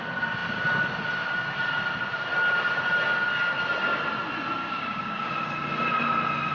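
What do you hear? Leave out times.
Jet engines of a large military transport aircraft flying low.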